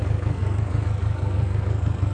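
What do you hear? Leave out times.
An engine running steadily at one speed: a deep, even drone that does not rise or fall.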